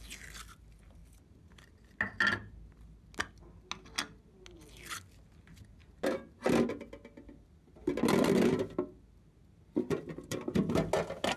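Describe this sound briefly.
Close handling of small plastic cosmetic containers: scattered clicks and short scraping, rustling sounds as an eyeshadow compact, a nail-polish bottle and a container of foam beads are opened and emptied onto slime, with a few louder bursts among quieter taps.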